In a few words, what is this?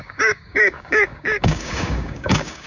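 duck, shotgun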